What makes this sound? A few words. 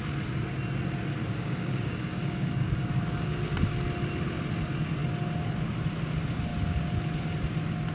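forage harvester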